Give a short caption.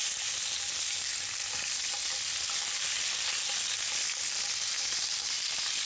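Herring fillets frying skin side down in smoking-hot oil: a steady sizzling hiss with fine crackles, growing slightly louder as more fillets are laid in the pan.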